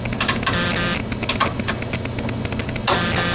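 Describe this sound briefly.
Scattered sharp clicks and short rustling handling noises from equipment controls being worked by hand, over a faint steady low hum.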